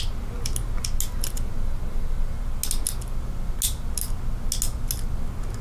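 Scattered light metallic clicks and ticks of a Sparrows short hook pick working the pins of a small pin-tumbler plug lock under a tension wrench, with one sharper click a little before four seconds in.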